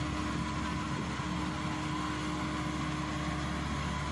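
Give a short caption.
Maxxi Bimo 102 crawler combine harvester's diesel engine running steadily at a constant pitch as the machine creeps forward under its own power.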